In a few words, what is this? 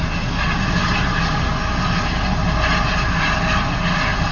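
helicopter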